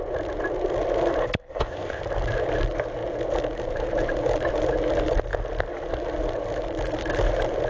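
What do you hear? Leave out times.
Mountain bike riding over a dry dirt trail, heard from a camera on the front fork: a steady rumble and rush of the knobby front tyre rolling on dirt, mixed with wind on the camera housing.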